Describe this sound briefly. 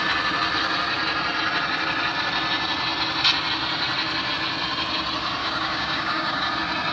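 Athearn Genesis FP7 HO-scale model diesel locomotive running with a train of reefer cars. A steady engine-like drone mixes with the noise of wheels rolling on the track.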